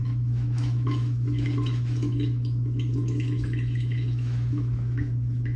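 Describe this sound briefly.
Water dripping and small hard clinks, like gear being handled at a sink, over a steady low hum.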